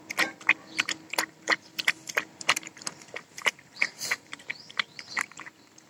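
Puppy eating from a paper plate: faint quick wet clicks of lapping and chewing, several a second, uneven.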